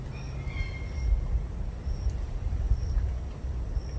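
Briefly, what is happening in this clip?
Outdoor ambience.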